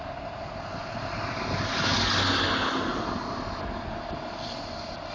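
Fire engine's diesel engine running as the truck pulls away, swelling louder about two seconds in and then easing back, over a steady high tone.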